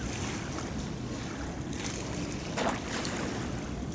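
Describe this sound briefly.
Harbour waves lapping.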